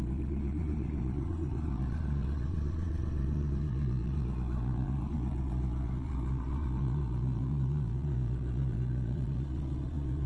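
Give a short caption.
1997 Mitsubishi 3000GT VR-4's 3.0-litre V6, converted to a single Precision 6870 turbo with BC camshafts, idling steadily.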